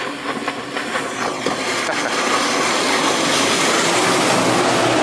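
Midnight Express 39-foot patrol boat's four Mercury 250 HO outboard motors running at speed, their drone mixed with the rush of hull spray and water, growing louder as the boat closes in and passes close by.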